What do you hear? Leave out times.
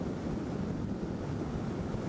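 Wind rushing over the microphone of a camera on a moving e-bike.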